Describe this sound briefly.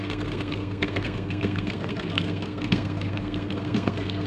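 Typing on an old beige computer keyboard: a run of rapid, irregular key clicks.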